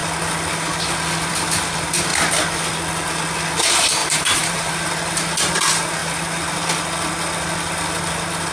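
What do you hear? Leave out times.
A marble run and toy-car track in action: scattered sharp clicks and clacks of pieces striking the track.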